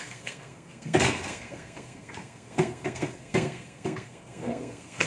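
A handheld eraser wiping a whiteboard: a series of short swishing rubs, the strongest about a second in, then quicker, shorter strokes through the rest.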